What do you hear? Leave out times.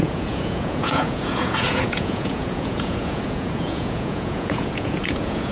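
Serving spoon scraping and tapping against the inside of a cast-iron Dutch oven as food is scooped out: a few short scrapes.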